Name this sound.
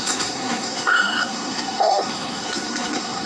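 insects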